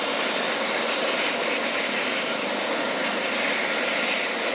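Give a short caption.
Eurocopter EC135 air ambulance helicopter running on the ground with its main rotor turning: a steady, loud whoosh of turbines and rotor with a faint pulsing.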